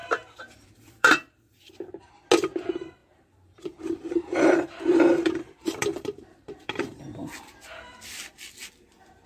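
Aluminium pots, lids and a utensil knocking, clinking and scraping on a wood-burning stove as the pots are covered and handled: a run of sharp knocks and clinks with stretches of scraping in the middle.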